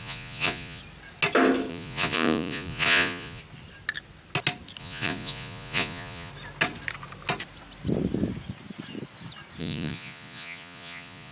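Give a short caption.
Bamboo being chopped with a blade.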